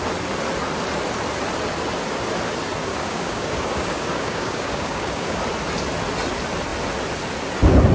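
Heavy rain pouring steadily onto brick paving and standing puddles. A sudden loud low rumble breaks in near the end.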